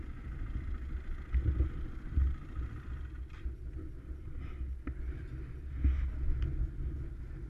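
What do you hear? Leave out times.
KTM enduro motorcycle engine ticking over.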